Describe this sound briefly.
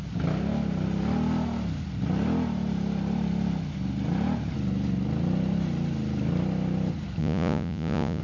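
Can-Am Outlander ATV engine revving up and down again and again while the quad is bogged in a deep mud rut.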